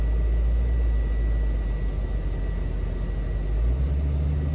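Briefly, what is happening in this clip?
1967 Chevrolet Camaro's 350 V8 with dual exhaust, heard from inside the cabin: a deep steady idle rumble while stopped.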